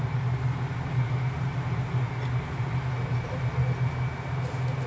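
Steady low hum of a running kitchen appliance with a faint high whine above it, unchanging throughout.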